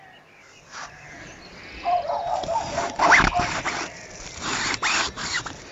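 A zipper being pulled in several short, separate strokes.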